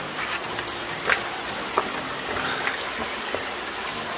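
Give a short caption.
Creek water trickling steadily over stones.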